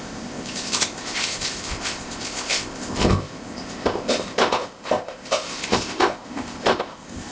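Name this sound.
kitchenware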